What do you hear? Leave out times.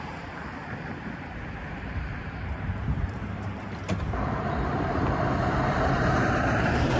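A car passing by on the street.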